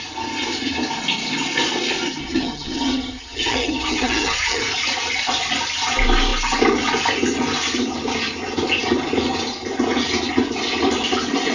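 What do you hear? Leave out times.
Green-dyed water swirling in a whirlpool and draining down a central funnel: a continuous rushing, flushing sound.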